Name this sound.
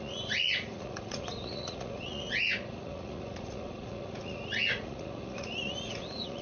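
dove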